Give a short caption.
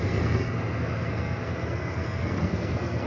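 Heavy diesel earthmoving machinery running with a steady, deep engine drone.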